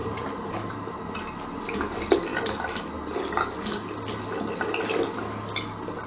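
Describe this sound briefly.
Thin stream of tap water running steadily into a ceramic bidet bowl, with irregular splashes and patters as a cat paws at the stream.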